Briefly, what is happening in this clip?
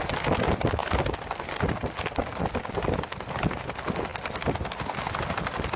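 Loose trouser fabric flapping hard in tropical-storm wind, in quick irregular snaps, over loud wind buffeting the microphone.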